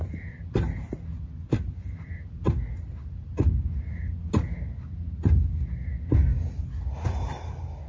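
Garden hoe chopping into the soil, about eight sharp strikes at a steady pace of roughly one a second.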